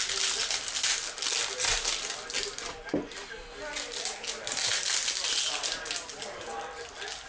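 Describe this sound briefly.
Foil wrappers of Topps Series 1 jumbo baseball card packs crinkling and tearing as the packs are ripped open by hand, with irregular sharp crackles throughout.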